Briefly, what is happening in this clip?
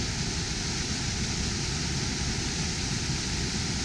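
Waterfall: water tumbling over rocks in a steady, unbroken rush.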